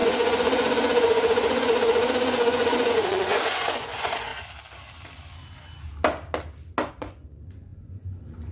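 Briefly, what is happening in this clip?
Corded electric drill converted to run on an 18-volt Makita battery, boring into a red brick.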